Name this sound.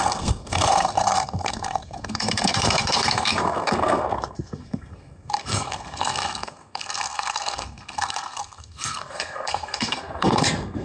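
pomegranate seeds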